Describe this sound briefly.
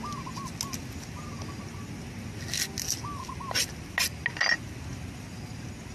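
Kitchen knife chopping garlic on a round wooden chopping block.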